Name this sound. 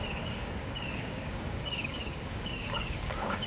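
goose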